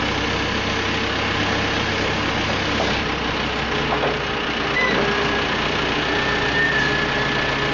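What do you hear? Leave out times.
JLG telehandler's diesel engine running steadily.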